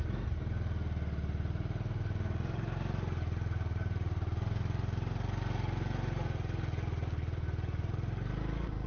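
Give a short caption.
A series of clicks and knocks.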